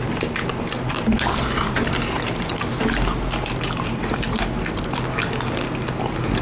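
People eating chocolate-coated ice cream bars: quiet bites into the bars and chewing, with many short, scattered wet mouth clicks.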